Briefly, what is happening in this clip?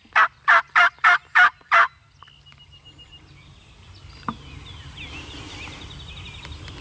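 Turkey calling.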